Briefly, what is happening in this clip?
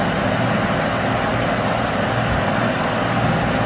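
12 V electric diaphragm pump of a battery knapsack sprayer running steadily, an even motor hum and buzz that holds at one level.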